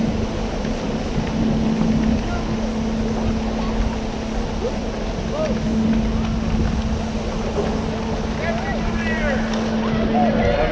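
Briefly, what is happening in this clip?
Great Lakes bulk freighter Mesabi Miner's diesel engines running as she moves through broken ice: a steady, even drone.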